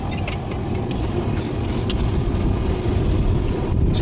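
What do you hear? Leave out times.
Metal spatula and ladle scraping and tapping on a large flat iron tawa as chole and chopped onion and tomato are stirred and fried, with a sizzle.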